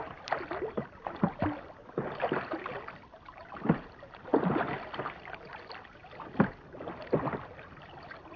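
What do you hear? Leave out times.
Rowboat being rowed.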